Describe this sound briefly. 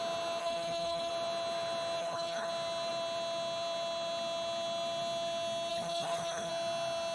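A football commentator's drawn-out '¡Gol!' call: one long shout held at a steady high pitch.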